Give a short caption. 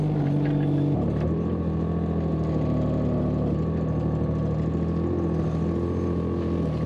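Kubota KX41-3V mini excavator: a few short beeps.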